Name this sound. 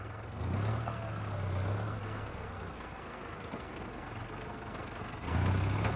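diesel engine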